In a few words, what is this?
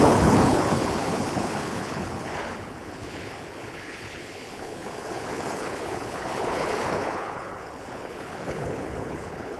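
sea waves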